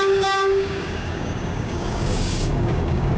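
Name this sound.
diesel locomotive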